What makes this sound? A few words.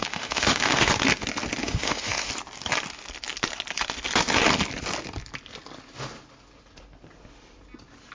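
foil wrapper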